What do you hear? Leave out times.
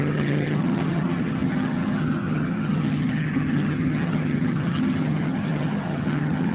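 Several motocross motorcycles racing together, their engines revving up and down over the track. The overlapping engine pitches keep wavering, rising and falling.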